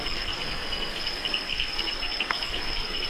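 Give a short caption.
Chorus of rainforest insects.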